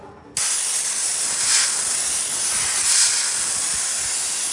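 Compressed air from a shop compressor's blow-gun nozzle hissing through a cryostat's condenser coils, blowing the built-up dust out of them. It starts abruptly about half a second in and then runs steadily.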